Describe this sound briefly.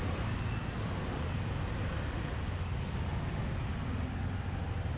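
Street traffic: a steady low rumble of passing motor vehicles.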